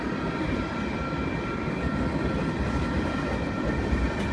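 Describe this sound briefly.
Freight train of tank cars and covered hoppers rolling steadily past: continuous wheel-on-rail noise with clacking over the rail joints and steady high-pitched ringing tones from the wheels.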